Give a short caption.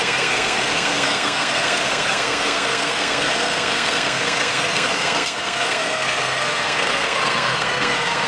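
Colchester lathe running in reverse, its headstock gears whining steadily while a single-point tool cuts a 4-degree taper on the back of a spinning workpiece.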